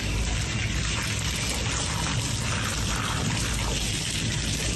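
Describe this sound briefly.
Water from a garden hose running steadily into a hippo's open mouth and trickling out over its lower jaw.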